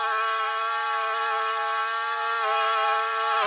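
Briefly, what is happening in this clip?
Commercial walk-behind lawn mower running at full throttle, a steady engine drone.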